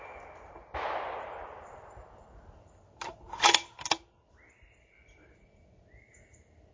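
A single rifle shot about half a second in, its report dying away over a couple of seconds, followed a couple of seconds later by three sharp clicks in quick succession. The source is a Howa 1500 bolt-action rifle fitted with a muzzle brake.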